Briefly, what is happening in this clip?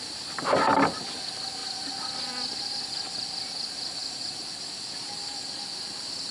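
A mallet tapping wooden boards down into wet concrete: sharp knocks in short groups, over a steady high insect chorus.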